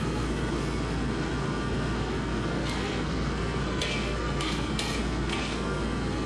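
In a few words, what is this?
kitchen noise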